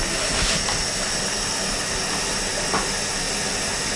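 Steady hiss of hot oil sizzling as fish and sides deep-fry, with a light click about three seconds in.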